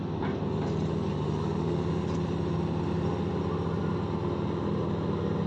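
Diesel engine of a MAIT hydraulic piling rig running steadily as the rig lifts its drilling tool out of the bore, with one light knock under half a second in.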